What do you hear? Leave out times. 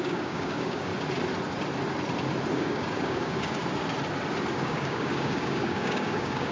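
Steady road noise of a vehicle driving at highway speed, heard from inside the cabin: an even rumble of tyres and engine.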